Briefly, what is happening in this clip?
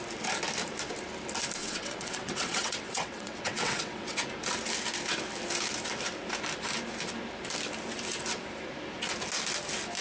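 Green floral foam round being pushed down onto the ends of plastic flex tubing, the tubes scratching and squeaking in the holes cut through the foam. The sound is an irregular run of short scratches and clicks.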